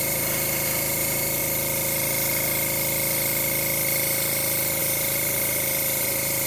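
Airbrush driven by an air compressor blowing a steady stream of air over wet acrylic paint, a continuous hiss with a steady hum beneath it.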